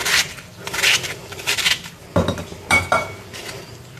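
Kitchen knife cutting into a raw apple held in the hand: three short crisp slicing strokes, then a few sharp clicks on a ceramic bowl about two and a half to three seconds in.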